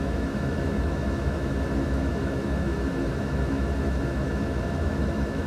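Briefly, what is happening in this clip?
A steady low machine hum with a thin, high-pitched whine held over it. The level does not change and there are no distinct events.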